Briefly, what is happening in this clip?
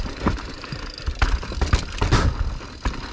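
Mountain bike riding over rough, technical trail: irregular knocks and clatter from tyres, chain and frame over a low rumble.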